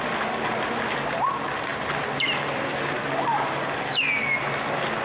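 African grey parrots whistling: four short calls, the first rising about one and a half seconds in, the others falling, the last a long downward sweep near the end. A steady splashing of a garden fountain runs underneath.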